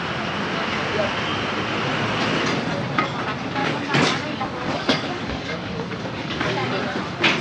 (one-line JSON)
{"title": "Cl., Bogotá, Colombia - Leonardellos Pizza", "date": "2021-05-13 14:31:00", "description": "Leonardelos pizza. Northwest of the capital. Double track corner. On 167th street. Traffic of cars and buses accelerating, a car alarm, horns, people's voices, fragments of people's conversations, truck engines, car whistles, and people unloading objects that appear to be restaurant material.", "latitude": "4.75", "longitude": "-74.06", "altitude": "2559", "timezone": "America/Bogota"}